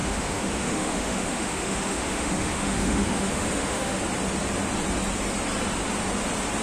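Steady rushing hiss of heavy rain falling outside, heard from indoors.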